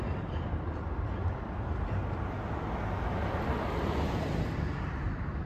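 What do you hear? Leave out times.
Double-stack intermodal cars of a freight train rolling slowly over a steel girder bridge overhead.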